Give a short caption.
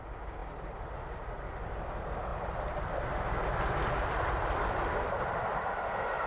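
Bulleid Merchant Navy Pacific 35028 'Clan Line', a three-cylinder steam locomotive, hauling an express train as it approaches and passes.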